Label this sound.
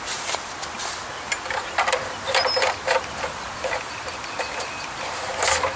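dipstick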